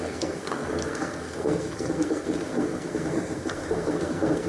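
A cat eating soft paste from a ceramic bowl: faint, irregular wet smacking and licking.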